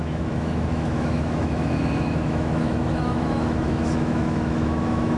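Piper PA-28's piston engine and propeller droning steadily under cruise or climb power, heard inside the cockpit as an even, low hum.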